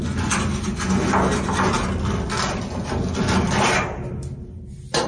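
Pipe wrench working a threaded fuel-gauge fitting loose on top of a steel heating oil tank: irregular scraping and grinding of metal threads and wrench jaws, fading out about three and a half seconds in. A single sharp knock comes near the end.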